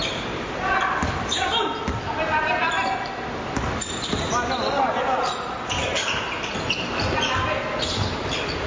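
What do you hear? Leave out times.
A basketball bouncing and being dribbled on an indoor court, with players shouting and calling to each other throughout, echoing in a large hall.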